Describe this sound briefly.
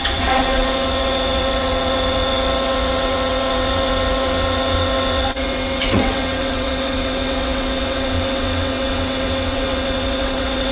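Doosan Puma 300C CNC turning center running under power: a steady electric machine hum with several held tones. Three sharp clunks break it.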